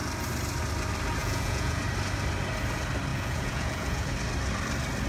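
CSX GE diesel locomotives running in mid-train position pass close by, their engine rumble giving way to the steady rolling rumble of covered hopper cars on the rails.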